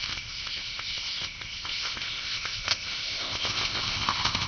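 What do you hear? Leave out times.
Rain fading in: a steady hiss with scattered crackling drops, over a faint low hum.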